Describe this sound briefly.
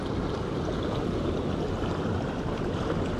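Mountain river flowing, a steady rush of water.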